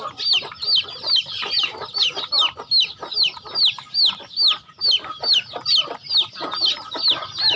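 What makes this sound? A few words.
chick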